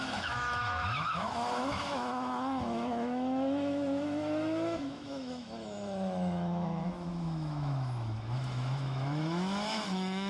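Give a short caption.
Rally car engines revving hard, the pitch rising and dropping again and again through gear changes, braking and acceleration as several cars pass one after another.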